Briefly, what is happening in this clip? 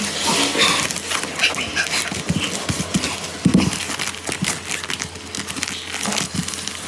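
A folded lined paper note and thin clear plastic packaging being handled and unwrapped.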